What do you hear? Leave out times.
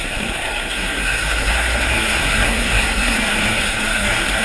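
Land Rover Discovery TD5's five-cylinder turbodiesel running at low revs as the 4x4 crawls over loose rock, with occasional knocks of stones under the tyres.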